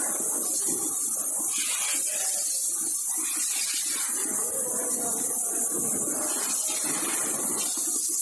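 A steady high hiss, with faint muffled voices underneath.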